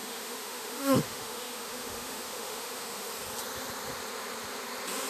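Honeybee swarm buzzing steadily around a hive box. About a second in, one bee flies close past with a brief, louder buzz that drops in pitch.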